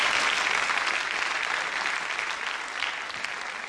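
Audience applauding, the clapping dying away steadily.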